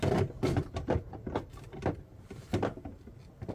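A string of irregular hard plastic knocks and clicks as the lid of a Kuvings REVO830 slow juicer is pushed down and twisted on its juicing bowl, not yet locking into place.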